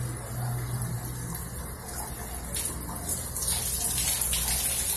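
Water running steadily from a tap fed by a gas water heater that has just been got going, over a steady low hum; the water hiss gets louder about two and a half seconds in.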